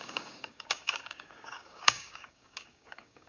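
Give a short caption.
Scattered light clicks and taps of small metal engine parts being handled on a workbench, with a few sharper ticks, as a piston wrist pin and its clip tool are fitted and adjusted.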